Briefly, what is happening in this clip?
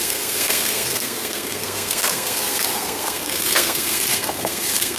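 Dry sugarcane stalks and leaves rustling and crackling as cut cane is handled and loaded onto a truck.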